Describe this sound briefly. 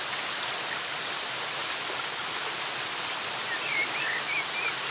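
Steady rush of running water from a waterfall or stream.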